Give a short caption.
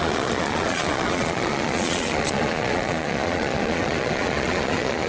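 Steady rushing of surf on a sandy beach.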